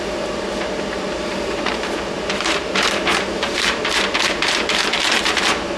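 A hand rubbing back and forth over a sheet of paper pressed against an engine's mounting face, taking a rubbing of the mount holes: a scratchy rustle in quick strokes, sparse at first and then rapid from about two and a half seconds in. A steady hum runs underneath.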